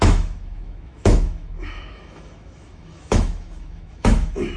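Four heavy, dull thuds about one to two seconds apart: a hard-swung, iron-weighted ball-headed hammer landing on a person's body.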